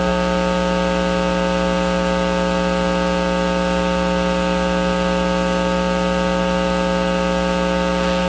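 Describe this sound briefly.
Steady electrical mains hum: a constant low buzz with a stack of higher overtones, unchanging throughout.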